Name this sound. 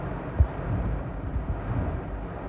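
rain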